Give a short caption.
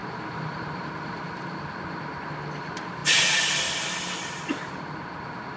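Tugboat engines and deck machinery running with a steady hum.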